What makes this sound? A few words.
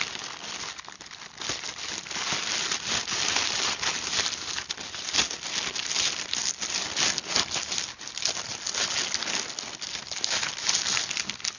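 plastic bag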